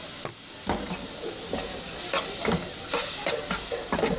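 Sliced tomato, onion and sweet pepper sizzling lightly in a dry nonstick pot, cooked without oil, as they are stirred with a spatula: repeated scrapes and taps of the spatula against the pot over a steady hiss, with one sharp tap about half a second in.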